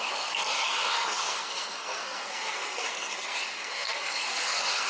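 Radio-controlled trucks racing on a dirt track: a steady mix of motor whine and tyre hiss, with two sharp clicks, about half a second in and near four seconds in.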